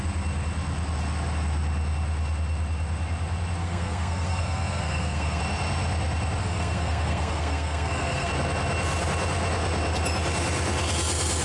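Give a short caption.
Diesel freight locomotive's air horn sounding several blasts, the last one long, as it approaches a grade crossing. After the horn, the heavy low rumble of the diesel locomotives' engines builds as the lead units roll past close by.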